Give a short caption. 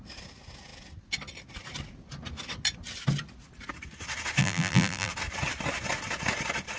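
Rough scraping and rubbing on a hard surface, coming in spells with short pauses between them.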